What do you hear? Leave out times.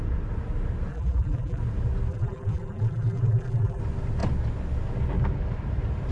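Truck engine droning steadily, heard inside the cab while driving through town.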